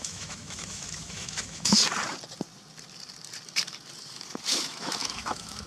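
Dry leaf litter crackling and rustling in a few short bursts, the loudest about one and a half seconds in.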